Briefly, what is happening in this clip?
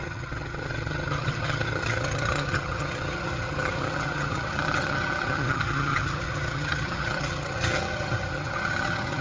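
Dirt bike engine running at trail speed, its pitch rising and falling with the throttle. Scattered sharp knocks and rattles come from the bike over the rough dirt trail.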